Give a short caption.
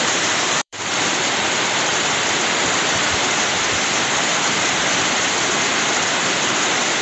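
Waterfall: white water cascading over bare rock into a pool, a steady, even rushing of water.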